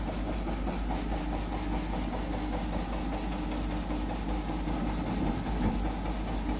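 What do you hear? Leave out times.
Hitachi Zaxis 210F excavator's diesel engine running steadily as the machine works.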